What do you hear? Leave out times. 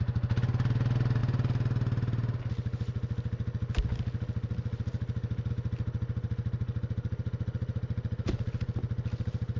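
ATV engine running steadily, with two sharp clicks.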